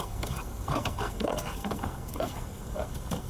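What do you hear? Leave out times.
A dog moving about close by.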